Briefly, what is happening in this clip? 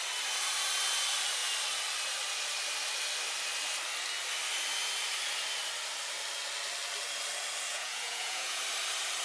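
Electric power tool carving a block of ice: a steady high-pitched motor whine that wavers up and down as the tool bites, over a hiss of ice chips spraying off the block.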